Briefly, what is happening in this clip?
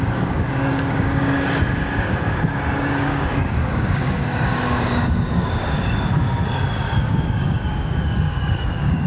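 Diesel locomotive engine running as the unit moves slowly through the yard.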